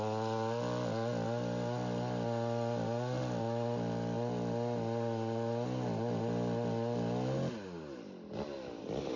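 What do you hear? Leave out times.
Homelite Super XL 925 two-stroke chainsaw with a governed carburetor running at full throttle and cutting through a log, its engine pitch wavering under load during a test cut while the carburetor is being tuned.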